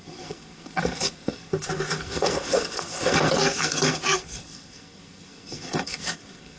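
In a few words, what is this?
packaging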